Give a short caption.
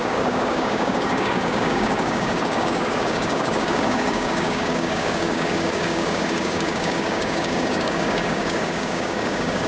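Helicopter engine and rotor running loud and steady, heard from a front seat with no door, through lift-off and low flight, with a faint steady whine on top.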